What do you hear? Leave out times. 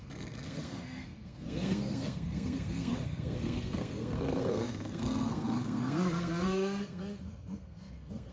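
Yamaha YZ85 85cc two-stroke dirt bike engine being ridden, revving up and dropping back several times in quick succession as the throttle is worked.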